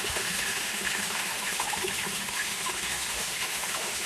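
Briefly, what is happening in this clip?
Backyard pond waterfall: a steady stream of water pouring off a stone spillway and splashing into the pond below.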